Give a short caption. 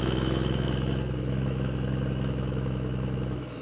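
A motor vehicle engine running, breaking off and resuming abruptly a few times.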